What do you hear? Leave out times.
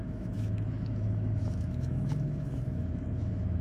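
Steady low background hum with a thin constant tone, and scattered small clicks and ticks.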